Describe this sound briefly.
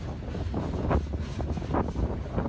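Wind buffeting the microphone in irregular gusts, over the steady running noise of freight cars rolling past on the rails.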